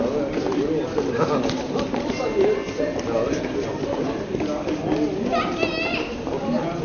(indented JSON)
{
  "title": "Chartres, France - Street ambiance",
  "date": "2018-12-31 16:00:00",
  "description": "Rue Noël Ballay - This artery is one of the main shopping streets of the city. Walkers go quietly, sometimes with rather amused discussions. A tramp and his dog wait in front of an establishment. Everyone knows the guy, this causes him plays nothing and chats a lot. But on the other hand, as soon as he begins to play the guitar, and to... whistle (we will describe the sound like that), we quickly run away !",
  "latitude": "48.45",
  "longitude": "1.49",
  "altitude": "162",
  "timezone": "Europe/Paris"
}